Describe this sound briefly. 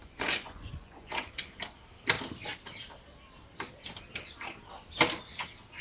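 Ratchet wrench clicking in short runs of strokes as it tightens the lower mounting bolt of a motorcycle radiator guard.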